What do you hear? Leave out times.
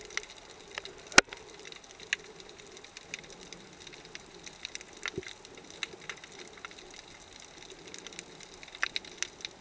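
Underwater reef ambience heard through the camera.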